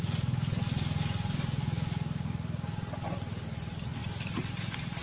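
Steady low motor hum, slowly fading. Near the end come two sharp, high squeals about half a second apart from scuffling macaques.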